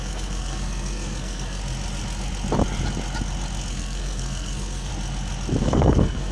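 An engine idling steadily in the background, with a short knock about three seconds in and a louder clunk near the end as the threaded bolt and axle parts are worked into place.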